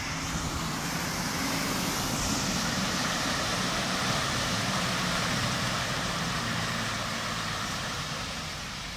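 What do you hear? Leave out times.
Off-road SUV driving under power through a muddy water hole, engine working while its tyres churn and splash through mud and water.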